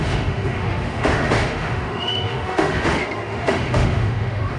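Freight train's container flat wagons rolling past at low speed: a steady rumble of wheels on rails, with pairs of sharp wheel clicks over the rail joints about once a second, and a brief faint squeal about halfway through.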